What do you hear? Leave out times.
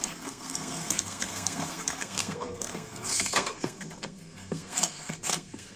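Scattered clicks, knocks and scrapes of a hand tool working plastic screws and clips out of a car's plastic underbody cover.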